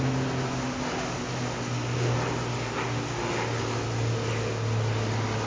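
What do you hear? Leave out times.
A motor running nearby: a steady low drone whose pitch slowly drifts up and down.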